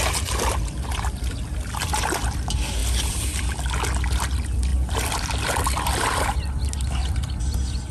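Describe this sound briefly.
Hands groping and splashing in shallow muddy water, with irregular sloshes and trickles of water, over a steady low rumble.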